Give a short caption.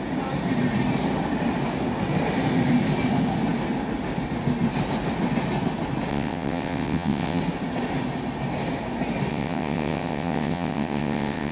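Indian Railways express coaches running through a station at speed, with wheels clattering on the rails.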